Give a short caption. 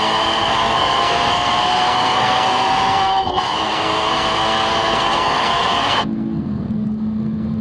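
Porsche Cayman GT4's flat-six under full-throttle acceleration.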